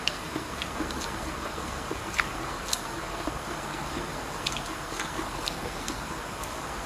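Two people eating glass-noodle soup with chopsticks and spoons: faint chewing and scattered small clicks of utensils against ceramic bowls.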